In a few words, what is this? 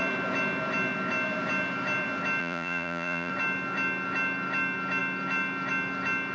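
crossing bell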